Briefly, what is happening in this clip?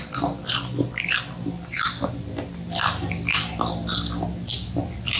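Close-miked chewing of a bite of coconut tart.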